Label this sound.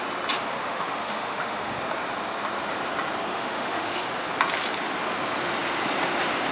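reversing alarm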